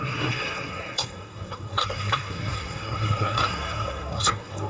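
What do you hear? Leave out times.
Scattered sharp metal clinks and taps as the water pump pulley of an Isuzu 4JA1 engine is worked onto the studs of the new water pump hub, over a steady low hum.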